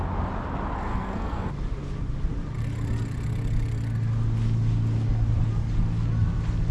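Bicycle riding noise: tyres rolling along a path with wind rumbling on the microphone. A rougher, hissier tyre noise gives way abruptly after a couple of seconds to a smoother, lower hum.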